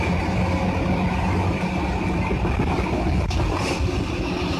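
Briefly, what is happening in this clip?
Caterpillar 6030 hydraulic mining shovel working a dig face: a loud, steady mechanical drone from its diesel power unit, with several held tones over a constant rumble.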